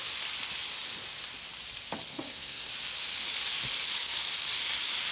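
Marinated beef and chicken strips with sliced onions and bell peppers sizzling on a hot flat-top griddle: a steady frying hiss that gets a little louder about halfway through, with a couple of faint clicks about two seconds in.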